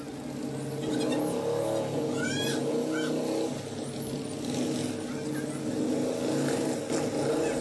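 Motorcycle engine running steadily at low revs, starting abruptly at the very beginning.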